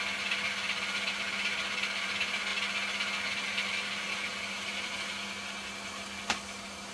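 Model Class 26 diesel locomotive's DCC sound decoder playing a Sulzer diesel engine through small speakers, with a steady hum underneath. The engine sound fades away over the last few seconds, as in a shutdown, with a sharp click about six seconds in and a softer one just after, leaving the hum.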